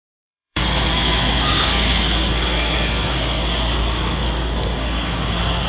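Dead silence for about a second, then steady outdoor background noise: a constant hiss with a low rumble, distant traffic and faint voices of passers-by.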